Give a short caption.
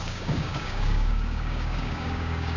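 Outboard motor running at low speed as the boat pulls away, its propeller churning the water.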